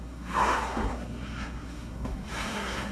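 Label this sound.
breathing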